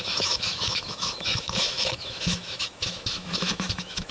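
Handling noise from a Garmin VIRB action camera being worked off its bike mount: irregular clicks, knocks and rubbing close to the microphone.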